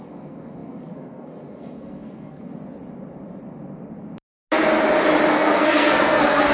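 Steady low rumble of a metro station platform. About four and a half seconds in, after a brief cut, a metro train is much louder, running alongside the platform with a motor whine that falls slowly in pitch as it slows.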